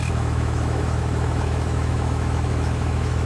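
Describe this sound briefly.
Tractor diesel engines running steadily while driving threshing and straw-handling machines.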